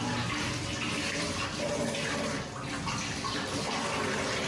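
Kitchen tap running into a steel sink as raw chicken pieces are rinsed by hand under the stream.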